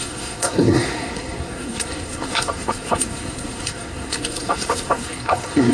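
A hen clucking in short calls, mixed with light clicks of dried meat pieces being handled in a steel bowl.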